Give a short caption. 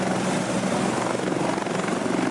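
LifeFlight medical helicopter hovering low, its rotor and turbine running steadily at a loud, even level as its downwash is used to blow a wet baseball field dry.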